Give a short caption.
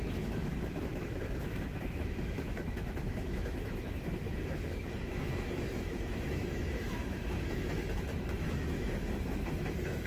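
Coal cars of a long freight train rolling past, with steady, loud wheel-on-rail noise and clickety-clack over the rail joints. A faint steady high tone from the wheels runs through it.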